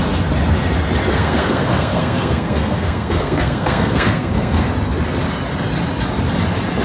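Double-stack intermodal freight train passing close by: a steady rumble of steel wheels on the rails from the well cars, with irregular sharp clicks and clacks.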